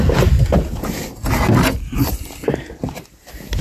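Footsteps and the rustle of aguapé (water hyacinth) stems and leaves being pushed through, with irregular scuffs and knocks and one louder thump a little before halfway.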